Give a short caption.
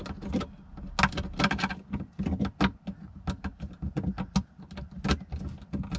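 Irregular plastic clicks and taps as a dimmer switch's plastic plate is pressed and snapped by hand into its cut-out in a wall panel, over a steady low hum.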